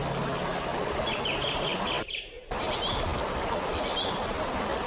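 Steady rush of falling water from a waterfall with small birds chirping repeatedly over it; the sound drops out for about half a second midway.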